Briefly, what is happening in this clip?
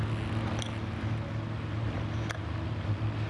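Farmall Super C tractor's four-cylinder engine running steadily under load, pulling a weight-transfer sled at low speed.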